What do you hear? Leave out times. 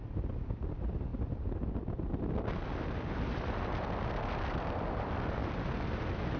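Heavy wind buffeting the microphone of a bass boat running at speed, with the outboard motor and water rushing past the hull underneath.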